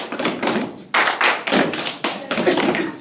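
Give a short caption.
A group of children performing a body-percussion routine together.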